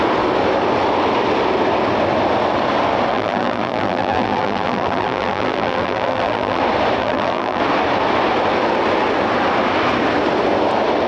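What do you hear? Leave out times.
RS-25 liquid-hydrogen/liquid-oxygen rocket engine firing steadily on a test stand: a continuous, even rushing noise that holds the same level throughout.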